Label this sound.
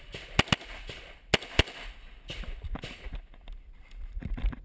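rifle gunfire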